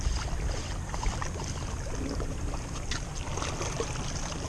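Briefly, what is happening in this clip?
Wind on the microphone and water lapping.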